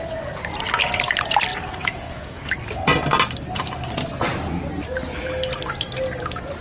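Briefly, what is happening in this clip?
Water sloshing, splashing and dripping as hands wash cut pieces of rohu fish in a metal bowl.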